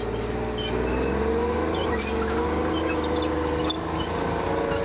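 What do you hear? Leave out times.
Chieftain tank's Leyland L60 multi-fuel engine running loud under way.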